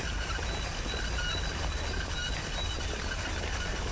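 Outdoor ambience dominated by a low, uneven rumble of wind and handling on the camera microphone, with faint, brief high chirps, likely distant birdsong, in the background.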